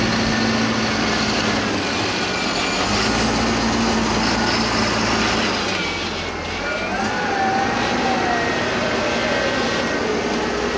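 Claas Axion tractor engine working under load as it pulls a loaded Schuitemaker Rapide 6600 forage wagon up onto a silage clamp. Its pitch rises and then falls away about halfway through.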